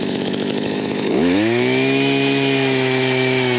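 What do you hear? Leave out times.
Gas-powered ice auger boring through lake ice.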